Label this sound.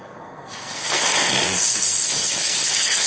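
ground spinner firework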